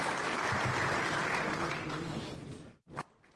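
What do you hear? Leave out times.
Audience applause.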